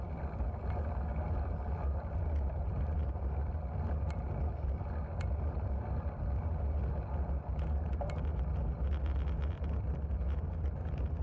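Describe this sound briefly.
Steady low wind rumble buffeting the microphone of a bicycle-mounted camera as the bike climbs, with tyre noise on the asphalt and scattered small ticks and rattles.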